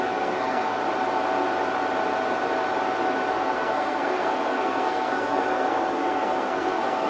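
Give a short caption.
Power inverter under heavy load from an electric kettle: a steady whir with a low hum and a couple of steady high whining tones.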